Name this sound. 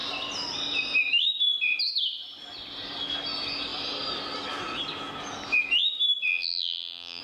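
songbird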